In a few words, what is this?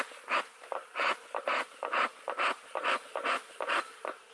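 bee smoker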